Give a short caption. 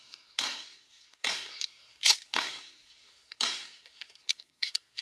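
Shotgun blasts at close range.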